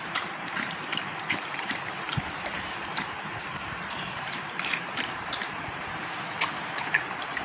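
Siberian husky mother licking a newborn puppy still in its birth sac: a run of short, wet licking and smacking sounds.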